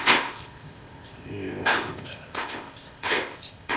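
Half-dollar coins clinking as they are set one at a time onto a stack on a wooden table: sharp metallic clinks, a few at first, a pause of about a second, then several more.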